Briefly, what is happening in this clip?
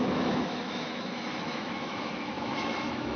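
Twin-engine jet airliner's engines at takeoff thrust as it climbs away, their whine falling in pitch.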